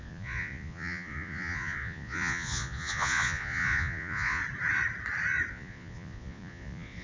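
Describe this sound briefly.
Crows cawing faintly, in bouts of repeated harsh calls, with a few sharp clicks in between.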